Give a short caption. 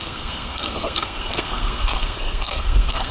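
Grilled clam shells clicking and clacking as they are picked from the pile and pried open by hand, in scattered sharp clicks.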